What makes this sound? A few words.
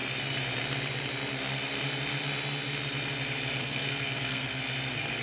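quadcopter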